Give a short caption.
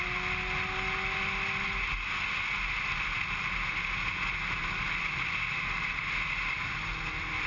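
Wind rushing hard over the camera microphone on a Yamaha R1 at highway speed, a steady loud rush, with the bike's inline-four engine faintly beneath it, its note rising slowly in pitch at times.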